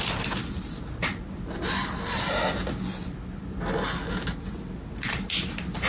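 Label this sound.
marker pen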